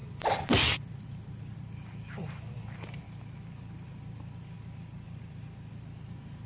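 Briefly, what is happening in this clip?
Steady high-pitched chorus of insects, such as crickets.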